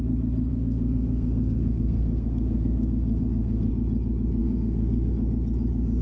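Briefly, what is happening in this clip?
1960 International B170 grain truck's engine idling steadily.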